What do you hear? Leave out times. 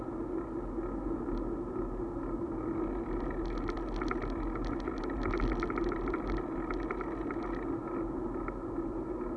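Riding noise of a two-wheeler heard from a camera mounted on it: a steady hum from the moving machine.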